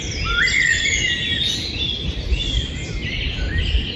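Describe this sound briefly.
Several songbirds singing at once: a steady mix of overlapping chirps, whistles and trills.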